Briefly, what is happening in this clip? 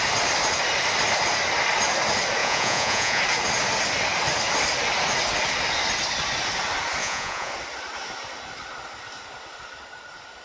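Argo Wilis express passenger train, diesel-hauled with stainless-steel coaches, passing close by on the rails.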